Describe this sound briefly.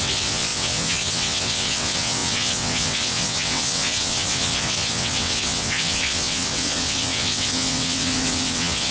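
Steady rain falling on a wet ceramic-tiled floor: a dense, even hiss made of countless small drop impacts.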